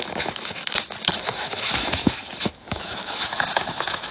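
Small cardboard box's glued flap being pried open, the glue seal peeling and the card tearing in a few sharp crackles and clicks, the loudest a little over a second in.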